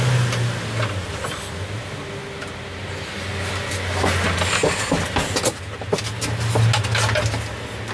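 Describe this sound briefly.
Irregular clanks, clinks and knocks of metal tools and gear being picked up, moved about and rummaged through.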